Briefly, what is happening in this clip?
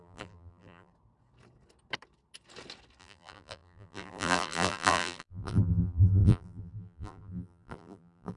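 Loose stone chips and rubble clinking and scraping in several bursts.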